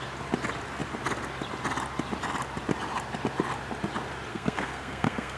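Hoofbeats of a Holsteiner mare cantering on sand arena footing, taking a small jump partway through.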